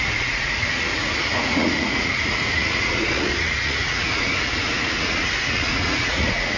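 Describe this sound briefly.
High-pressure wand at a self-serve car wash spraying water onto a car's body, rinsing off soap.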